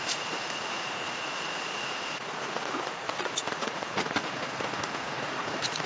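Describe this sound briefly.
Steady heavy rain.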